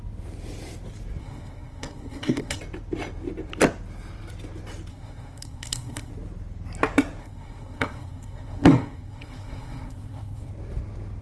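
Steel tire spoons clinking and scraping against each other and the wheel rim as the last of a motorcycle tire's bead is levered over the rim. Scattered sharp clicks and knocks, the loudest about eight and a half seconds in.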